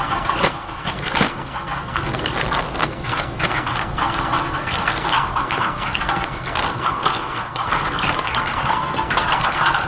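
Street-food cooking: a steady sizzling hiss with frequent sharp clacks of utensils against pans and trays.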